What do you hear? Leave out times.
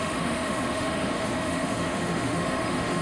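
Bell 206 JetRanger helicopter running on the ground, heard from inside the cabin: the turbine engine's steady whine over the rotor noise, growing gradually louder as the engine is brought up on the throttle.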